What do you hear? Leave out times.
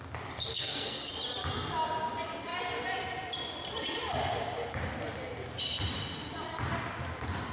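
Basketball game sounds in a large echoing hall: the ball bouncing on the wooden court, high-pitched shoe squeaks and players shouting to each other.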